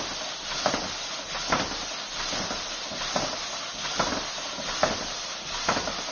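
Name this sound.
ski ergometer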